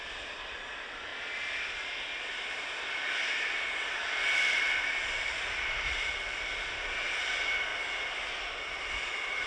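KC-135R Stratotanker's four CFM56 turbofan engines running as the tanker taxis slowly: a steady jet whine with a high tone over the engine noise, growing somewhat louder around the middle.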